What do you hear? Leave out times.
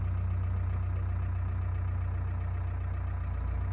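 JCB 3DX backhoe loader's diesel engine running steadily as the machine works its bucket.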